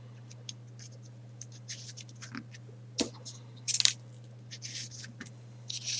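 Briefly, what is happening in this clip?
Folded printer-paper 3D origami pieces rustling and clicking softly as they are picked up and pushed into place on the model, a scatter of short scratchy sounds over a steady low hum.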